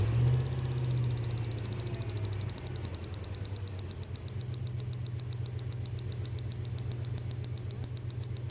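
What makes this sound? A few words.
car engine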